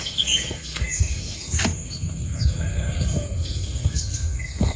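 Birds chirping in short, quick calls over a low rumble of wind on the microphone, with a few knocks of footsteps on bamboo slats.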